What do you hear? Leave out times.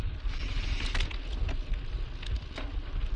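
Mountain bike riding fast down a dirt trail: wind buffeting the camera microphone as a heavy rumble, with tyres rolling on dirt.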